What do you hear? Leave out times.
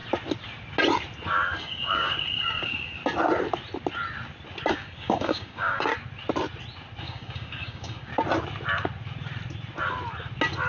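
A spoon repeatedly clinks and scrapes against a steel bowl as a thick dish is stirred over a wood fire.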